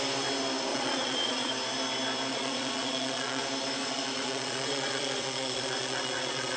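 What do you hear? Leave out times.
DJI Phantom quadcopter's propellers and brushless motors whirring steadily in flight: a many-toned buzzing hum.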